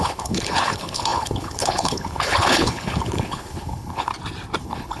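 Water splashing and sloshing as two Belgian Malinois wade and paw in the shallows at a pond's edge. The splashing is busiest in the first three seconds, then quieter.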